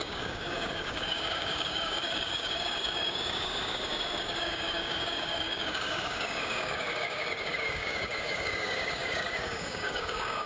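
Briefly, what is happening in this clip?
Traxxas Summit RC truck's electric motor and gears whining as it drives on sand, over a steady rush of noise.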